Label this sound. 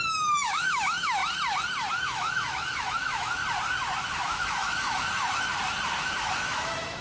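ambulance siren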